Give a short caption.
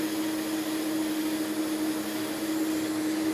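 Handheld heat gun blowing steadily, its fan motor humming, heating a phone's cracked screen to soften the adhesive before the glass is pried off.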